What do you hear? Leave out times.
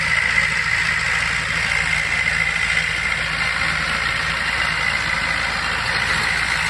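Massey Ferguson tractor engine running steadily as it pulls a Gallignani round baler along a hay windrow, picking up hay.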